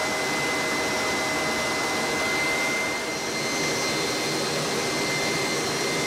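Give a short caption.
Harrier jump jet's Pegasus engine and airflow heard from inside the cockpit in low-level flight: a loud, steady rush with a high whine that holds its pitch.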